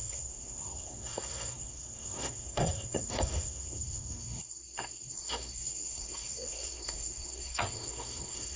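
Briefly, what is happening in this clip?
A steady, high-pitched insect drone, typical of crickets or cicadas, broken by a dozen or so sharp knocks and taps at irregular times.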